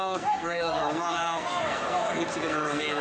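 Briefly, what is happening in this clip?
Crowd and coaches' voices filling a gym.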